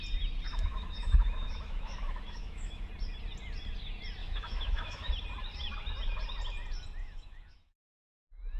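Wild turkey gobblers gobbling from the roost at dawn, over a chorus of songbird chirps and trills, with a low rumble underneath. The sound fades out to silence near the end.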